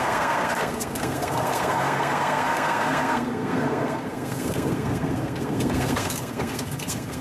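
In-cabin sound of a Toyota GR Yaris rally car's turbocharged three-cylinder engine pulling hard with loud tyre and road noise. About three and a half seconds in, the engine note and noise drop as the car lifts off and brakes for a bend. A sharp knock comes about six seconds in.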